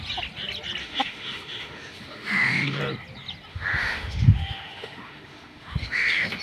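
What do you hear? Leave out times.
Chickens clucking and calling in short bursts.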